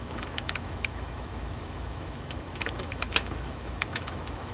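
Rain: single drops ticking irregularly, a few a second, over a faint steady hiss and a low rumble.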